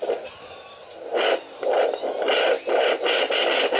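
A fetal heartbeat through a handheld fetal Doppler's speaker: fast, even pulses of whooshing noise, several a second, starting about a second in once the probe is on the belly.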